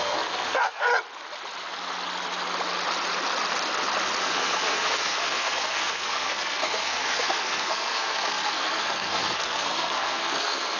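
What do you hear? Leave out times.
Stream water rushing steadily over rocks.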